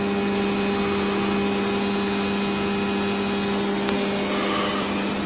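Steady electrical hum from 230/24 V mains transformers. They run in a series resonant circuit with a 40 µF capacitor, with their 24 V secondaries short-circuited through an ammeter. The hum is an even, unchanging drone with a strong low tone and its overtones.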